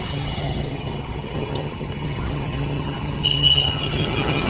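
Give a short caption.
Road traffic going past: vehicles swelling by, with a few short horn toots.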